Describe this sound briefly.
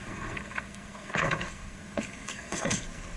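Irregular knocks and light clatter of gear being handled in a small boat.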